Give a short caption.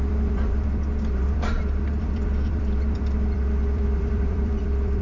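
Valmet 860 forwarder's diesel engine running steadily with a deep drone, heard from inside the cab while the hydraulic crane works.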